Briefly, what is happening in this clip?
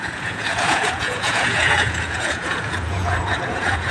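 Thin black plastic bag rustling and crinkling as a cat pushes its head into it to feed and a hand holds it open.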